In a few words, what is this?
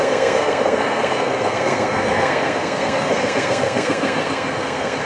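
freight train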